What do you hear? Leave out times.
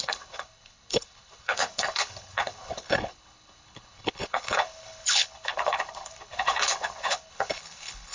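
Steel parts clanking and clinking as they are knocked and handled.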